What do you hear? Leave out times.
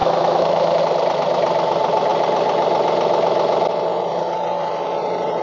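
Compact tractor's engine running steadily while its front loader and boom pole lift and carry a bundle of metal roof panels.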